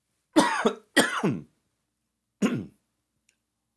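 A man clearing his throat with three short coughs, each falling in pitch: two close together about half a second in, and a third near three seconds in. His voice is rough and sore.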